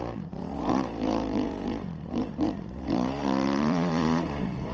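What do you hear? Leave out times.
Kawasaki KX 250F's four-stroke single-cylinder engine revving hard under riding load.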